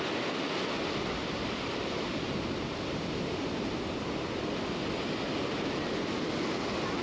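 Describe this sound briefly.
Ocean surf washing steadily onto a sandy beach, with wind rumbling on the microphone.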